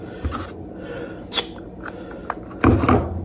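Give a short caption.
Small plastic clicks and handling noise from a finger-pricking lancing device being opened and loaded for a blood sugar check: about seven sharp clicks spread out.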